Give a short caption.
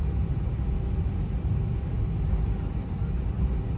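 Steady cabin noise inside an Airbus A320: a low rumble with a steady hum.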